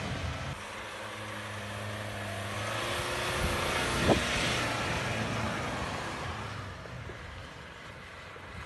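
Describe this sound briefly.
Off-road 4x4 pickup trucks driving up a deep-snow track one after another, engines revving hard as each climbs past close by, rising to a loud peak and fading away.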